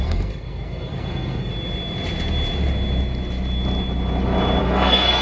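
The Cummins NHC-250 inline-six diesel of a 1984 M923 5-ton cargo truck idling, a steady low drone heard from inside the cab with a thin high whine over it. Near the end a loud rush of hiss rises over the engine.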